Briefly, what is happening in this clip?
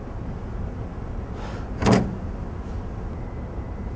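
A door being handled.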